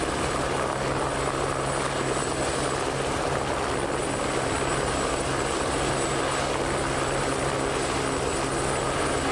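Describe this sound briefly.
Steady engine drone and road noise of a moving vehicle, with a constant low hum.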